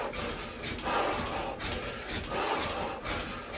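A person breathing hard through exertion: short, rasping breaths about every two-thirds of a second.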